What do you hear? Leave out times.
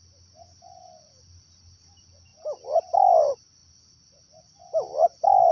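Spotted doves cooing.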